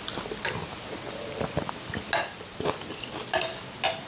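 Close-miked eating sounds: sipping noodle broth from a spoon, then chewing, with scattered wet mouth clicks and smacks and one sharp click a little over two seconds in.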